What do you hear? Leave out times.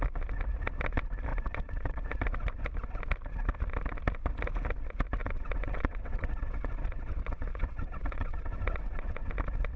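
Onboard sound of a radio-controlled scale crawler driving over a rough dirt trail: a steady motor and gear whine over a constant deep rumble, with many small clicks and rattles from the chassis.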